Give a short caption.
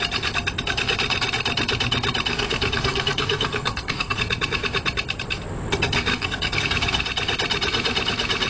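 Workshop power tool running.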